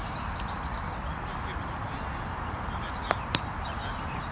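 Steady open-air background noise on a cricket field with a low rumble, broken about three seconds in by two sharp clicks a quarter second apart.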